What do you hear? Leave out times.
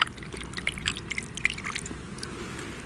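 Imo shochu poured from a bottle over large ice cubes in a glass tumbler, with scattered sharp cracks and clicks from the ice.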